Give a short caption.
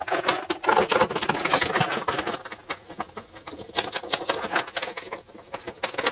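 Screwdriver backing out the screws of an old motorcycle taillight lens.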